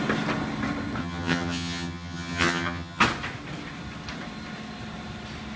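Steady low background hum with a few sharp knocks and clicks. The loudest knock comes about three seconds in.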